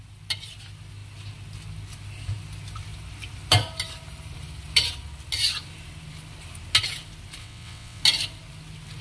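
A metal spatula scrapes and clanks against a wok as sliced banana blossom stir-fries with a light sizzle. There are sharp strokes every second or so, over a steady low hum.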